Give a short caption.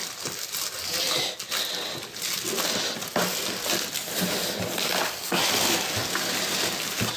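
Black plastic wrapping being pulled and torn off a cardboard parcel box: irregular crinkling and rustling, with scattered sharp crackles and taps as the box is handled.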